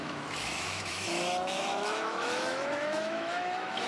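Sports car engine accelerating hard, its pitch climbing steadily for about three seconds, then dropping at a gear change near the end.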